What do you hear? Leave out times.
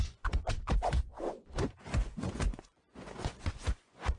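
Irregular thumps, scrapes and rustles close to the microphone as a hand pats and bats at a cat on a cat tree's padded perch.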